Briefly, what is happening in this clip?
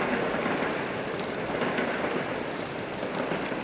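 A steady rushing noise, like rain or running water.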